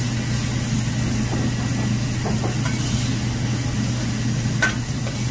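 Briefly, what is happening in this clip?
Food frying in hot oil: a steady sizzling hiss with a low hum under it and a few light clicks.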